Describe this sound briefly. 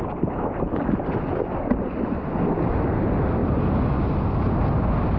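Ocean water splashing and rushing, with wind buffeting the microphone of a surfer's POV camera in the surf.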